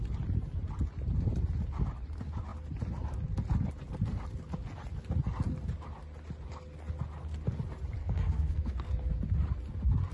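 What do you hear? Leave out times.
A horse cantering on a sand arena: dull, repeated hoofbeats on the sand.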